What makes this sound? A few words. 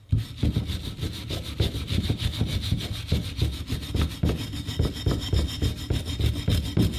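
wire brush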